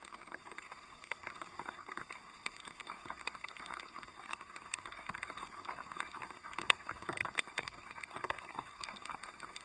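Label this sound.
rain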